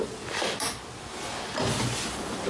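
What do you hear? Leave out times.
A series of short, sharp plastic clicks and light taps, irregularly spaced, as a patient monitor's power button is pressed; the first pair comes right after the press.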